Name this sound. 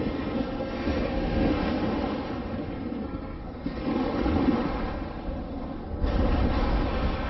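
surf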